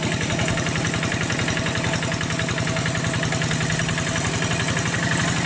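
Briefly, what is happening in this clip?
Two-wheel hand tractor's single-cylinder diesel engine running steadily with a fast, even beat as it pulls a plow through a wet rice field.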